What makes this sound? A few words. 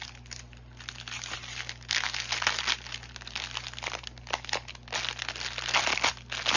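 plastic bag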